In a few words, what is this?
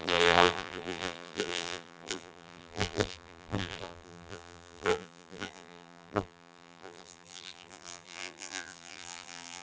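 water pouring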